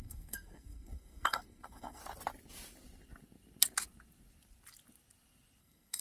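Metal spoon clinking a few times against a camping cook pot while noodles are stirred in hot water, over a steady low rumble of wind on the microphone.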